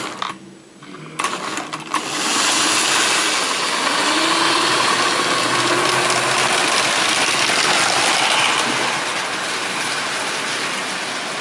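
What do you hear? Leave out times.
Model railway locomotive running on track.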